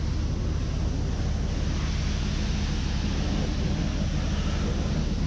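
Self-serve car-wash pressure wand spraying water onto a car's front end: a steady hissing rush of spray, with a constant low drone underneath.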